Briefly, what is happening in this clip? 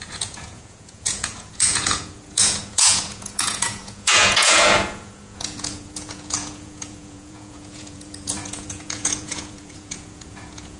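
Alexandrine parakeet chewing and cracking a plastic pen with its beak: irregular sharp clicks and snaps of plastic.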